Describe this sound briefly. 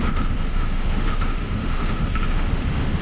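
Mountain bike rolling down a gravel dirt trail: steady rumble of knobby tyres on the loose surface and wind on the microphone, with frequent clicks and rattles from bumps and a steady buzz running through it.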